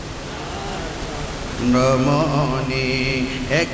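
A man's voice chanting a lament in a wavering, sung tune, holding long notes. It comes in about two seconds in, after a stretch of steady hiss.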